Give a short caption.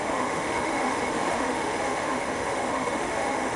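Beko washing machine spinning at a steady speed with its transit bolts still in and its drum bearings worn out: a continuous roar and whine with several constant tones, unchanging throughout.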